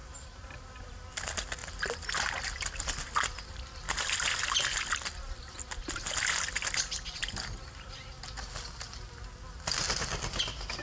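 Eurasian jay bathing in a shallow pond, splashing and fluttering its wings in the water in four short bursts, the last near the end.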